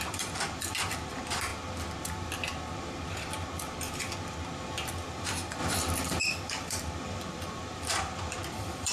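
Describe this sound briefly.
Oysters in the shell grilling on a gas cassette grill: scattered sharp pops and crackles from the heating shells and juices.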